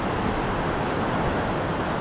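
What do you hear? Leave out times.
Breaking sea waves and shore surf.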